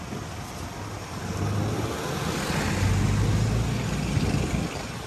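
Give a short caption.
A motor vehicle engine running on the move, over a steady rush of road noise.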